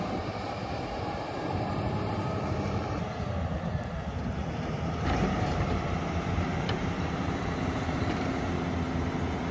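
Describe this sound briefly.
Engine of a snow-removal vehicle running steadily.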